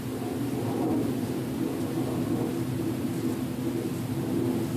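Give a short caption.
Kamisori straight razor scraping faintly through about a week's stubble on the neck, over a steady low hum.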